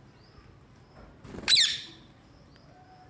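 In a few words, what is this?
parakeet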